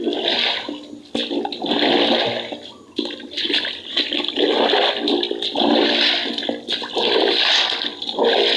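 Rubber boots sloshing and splashing through shallow, fast-running water, in repeated surges about once a second.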